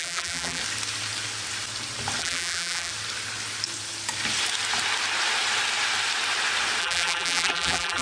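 Diced potatoes sizzling in shallow hot vegetable oil in a frying pan. About halfway through the sizzle suddenly gets louder and fuller as the oil bubbles harder.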